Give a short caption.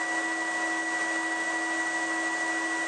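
Laser cutter's fume filter unit running loud: a steady rushing fan noise with several steady tones on top, unchanging throughout.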